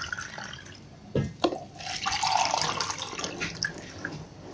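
Water poured from a glass into a bowl of gram flour and yogurt paste for kadhi, splashing in over two stretches, with a couple of short knocks about one and a half seconds in.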